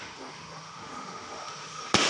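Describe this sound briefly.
Fireworks.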